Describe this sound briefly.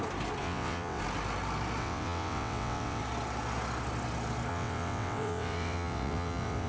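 Diesel engines of heavy earthmoving machinery running continuously, a steady drone whose pitch steps a few times.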